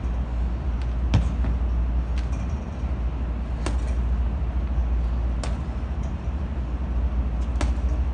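Boxing gloves striking a hanging heavy punching bag: several separate, irregularly spaced smacks, one to a few seconds apart, over a steady low hum of room noise.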